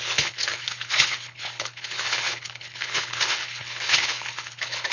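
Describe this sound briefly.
Small plastic bags of diamond painting drills crinkling and rustling as they are picked up and set down one after another, with light taps and clicks.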